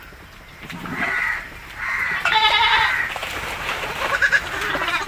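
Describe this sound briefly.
Goat kids bleating.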